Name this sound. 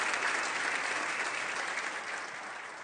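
applause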